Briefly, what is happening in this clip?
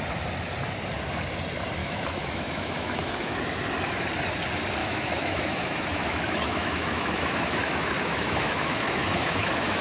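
Shallow mountain stream rushing steadily over rocks and stones.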